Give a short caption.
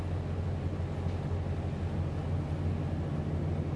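Interior sound of a moving city bus.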